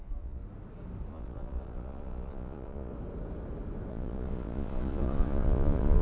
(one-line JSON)
{"title": "cathedrale notre dame, rouen", "date": "2011-11-27 14:10:00", "description": "inside the cathedrale notre dame de rouen on a sunday afternoon", "latitude": "49.44", "longitude": "1.09", "altitude": "20", "timezone": "Europe/Paris"}